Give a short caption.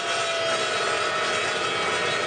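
Evolution Rage 2 14-inch multi-purpose chop saw cutting through a steel I-beam, its blade biting steadily into the metal.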